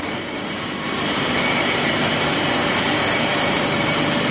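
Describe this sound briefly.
Vertical pellet mill making rice husk pellets, a loud steady machine noise with a few steady humming tones from its motors.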